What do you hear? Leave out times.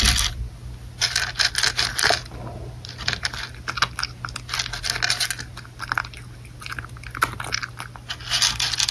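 A cat eating dry kibble, chewing and crunching in bursts of quick crunches with short pauses between mouthfuls.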